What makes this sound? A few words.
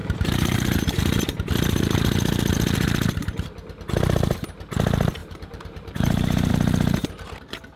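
jackhammer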